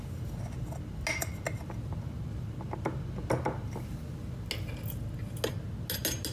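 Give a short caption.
Clinks and taps of a glass clip-top coffee jar and a metal espresso portafilter being handled while ground coffee goes into the portafilter basket.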